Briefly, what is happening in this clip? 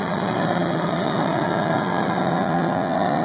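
Kazuma Meerkat 50cc kids' quad engine running as it is ridden around, its pitch slowly rising and falling with the throttle over a steady low hum.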